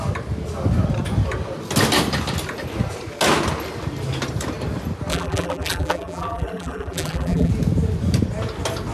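Gym background noise with indistinct voices, broken by two loud, short noisy bursts about one and a half and three seconds in, and a few smaller clicks.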